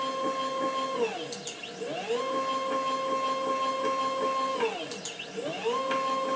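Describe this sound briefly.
Stepper motors driving the leadscrews of a CNC-converted Proxxon KT150 cross table through repeated moves.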